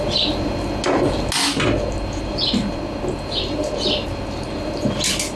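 Metal spoons clinking and scraping against a pot of rice filling and a metal tray while cabbage leaves are filled and rolled, with the loudest clink about one and a half seconds in. Short high bird chirps sound every second or so.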